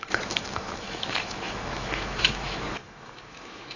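A man biting and chewing a mouthful of moist banana bread, faint, with small soft mouth clicks; it cuts off about three seconds in.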